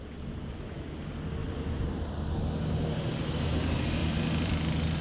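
Car traffic passing by: a low engine hum with tyre hiss that grows louder from about two seconds in.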